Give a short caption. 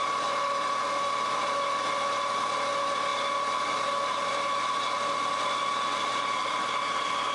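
Horizontal metal-cutting band saw running steadily as its blade cuts through a 5/8-inch round shaft, a constant hum with a higher whine.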